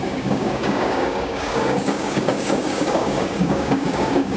Istanbul - Berlin: train entering Pardovice station
On the way to Prague the train rattles less and less on the rails. Here, arriving at Pardovice station. Coming all the way from Turkey, the auditory impression is distinctly: less romantic sounds on more western tracks.